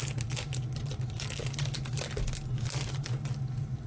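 Foil wrapper of a Pokémon booster pack crinkling as it is handled and torn open by hand, a continuous run of irregular crackles with a soft thud partway through.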